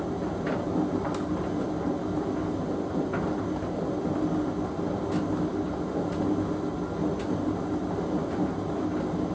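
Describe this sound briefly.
Hoover VHV680C vented tumble dryer running: a steady motor and fan hum with the drum turning, and scattered light clicks and taps from the load of mixed fabrics tumbling inside.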